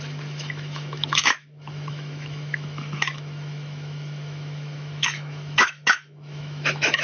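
A cat licking at a catnip ball on a handheld toy, with faint wet clicks and rustles over a steady low hum; the sound breaks off briefly twice, and a busier scuffle of pawing comes near the end.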